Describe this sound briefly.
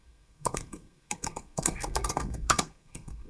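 Typing on a computer keyboard.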